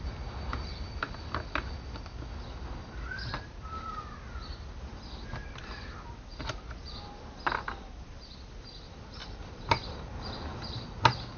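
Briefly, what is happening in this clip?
Scattered small clicks and metallic clinks of a screwdriver working the screws of a hand-held circular saw's plastic motor housing, and of screws and small parts being handled and set down, over a steady low background rumble.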